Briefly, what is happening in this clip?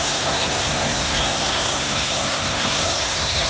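Kärcher K7 pressure washer running and spraying snow foam through its FJ6 foam lance.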